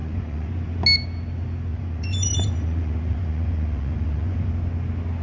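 Hobby balance charger beeping: one short beep about half a second in as a button is pressed, then a quick run of higher chirping beeps a second later as it starts a battery check before charging. A steady low hum runs underneath.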